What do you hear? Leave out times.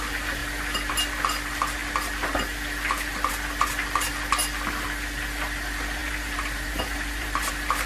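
Hand tossing shredded crab sticks in a small ceramic bowl.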